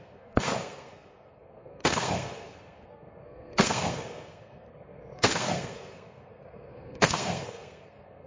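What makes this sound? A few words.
rifle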